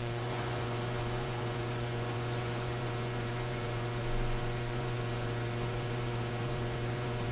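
A steady low electrical hum with faint steady tones above it and light hiss, unchanging throughout.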